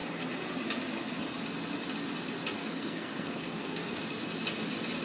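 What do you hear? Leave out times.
A pan of water heating close to the boil on a stove.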